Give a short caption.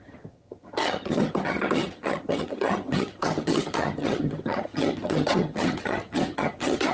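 Galvanized sheet metal being worked by hand, a marked piece bent up and broken away from the sheet.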